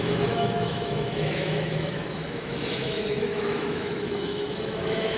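Chalk drawn along a blackboard in long ruling strokes, scraping with squeaky tones that come and go.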